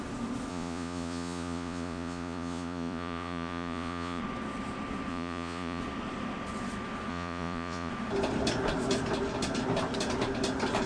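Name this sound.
kitchen equipment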